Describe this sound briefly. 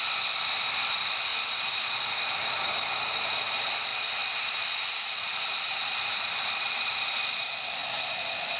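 The single Pratt & Whitney F135 turbofan of an F-35A Lightning II running at low taxi power: a loud, steady jet whine with several high, steady tones. The balance of the tones shifts slightly a couple of times.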